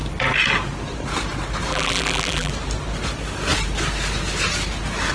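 A metal spoon clinks sharply against a frying pan about half a second in, followed by a paper napkin rustling and crinkling several times.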